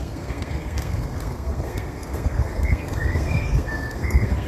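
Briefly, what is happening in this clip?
Footsteps and twig crackles on the woodland floor over a low rumble.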